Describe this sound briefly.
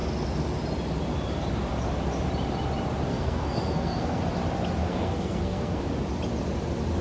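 Outdoor ambience: a steady low rumble like distant engine or traffic noise.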